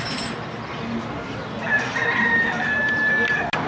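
A single long held call, most like a bird's, from about two seconds in for about a second and a half, followed by two sharp clicks.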